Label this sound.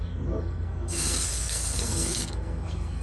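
spray can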